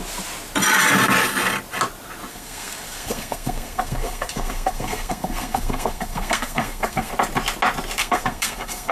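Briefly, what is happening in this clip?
A pencil scratching along a steel rule on an OSB drawer front.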